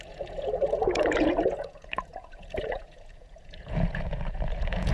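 Water churning and bubbling, heard underwater, stirred by a snorkeler kicking with fins. There are two louder surges: one about a second in, and a deeper rush near the end.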